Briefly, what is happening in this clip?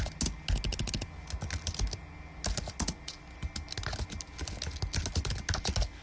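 Typing on a keyboard: a quick, irregular run of key clicks.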